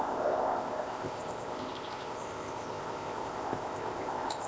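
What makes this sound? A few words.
woodpecker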